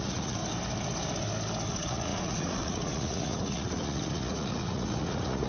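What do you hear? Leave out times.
Mexican Navy military helicopter's engines and main rotor running steadily while it stands on the ground, loud and close.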